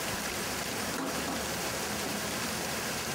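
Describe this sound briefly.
Small hail pellets pattering steadily on the ground.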